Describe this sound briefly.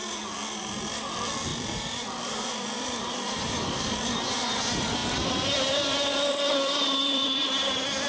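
Radio-controlled racing boat's motor running at speed across the water, its pitch wavering up and down as it runs.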